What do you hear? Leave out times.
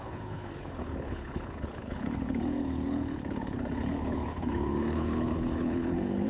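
KTM 300 EXC TBI two-stroke single-cylinder dirt bike engine revving up and down as it is ridden, its pitch rising and falling over and over.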